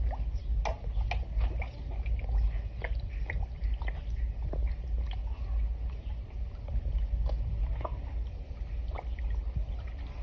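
Pond water sloshing and gurgling with irregular small splashes and slurping pops as koi break the surface, over a low steady rumble.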